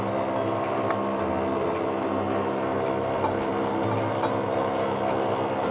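Electric stand mixer's motor running steadily, its whisk beating cake batter in a stainless steel bowl, with a few faint light clicks.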